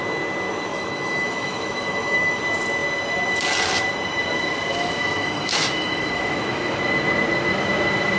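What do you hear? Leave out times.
Southeastern Class 375 Electrostar electric train pulling out and accelerating away.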